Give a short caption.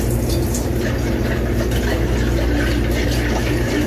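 Water trickling from a tap into a plastic bottle at a kitchen sink, as water is slowly added to build a neem oil emulsion, over a steady low hum.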